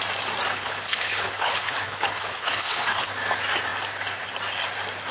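Close-up eating sounds: wet chewing and many small mouth clicks and smacks as rice and chicken liver and gizzard adobo are eaten by hand, over a low steady hum.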